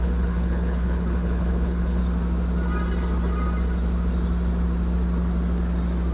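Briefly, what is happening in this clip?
A steady low background hum, even in level throughout.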